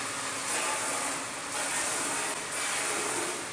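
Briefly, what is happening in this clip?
Rotary glass-bottle washing machine running: water jets hissing as they spray into the inverted bottles, over a steady mechanical hum.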